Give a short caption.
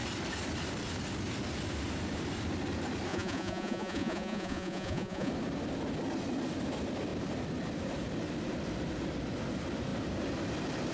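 Two freight trains rolling past on adjacent tracks: a steady loud noise of freight car wheels running on the rails.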